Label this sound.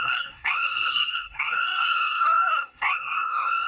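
dog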